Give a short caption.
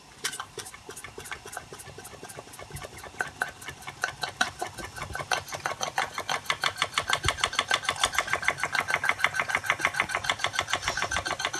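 Toy vertical steam engine starting up after its flywheel is turned by hand.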